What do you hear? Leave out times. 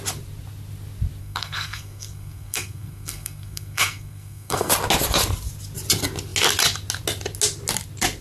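Hands handling a Nokia N97 mobile phone's plastic body.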